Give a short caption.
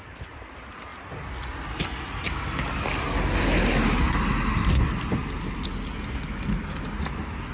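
A car passes on the road.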